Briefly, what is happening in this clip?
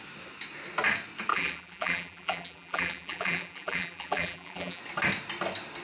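Yüksel 250 CP pressure kerosene lantern being pumped by hand.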